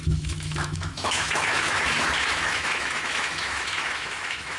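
Audience applauding at the end of a speech, starting about a second in and slowly fading.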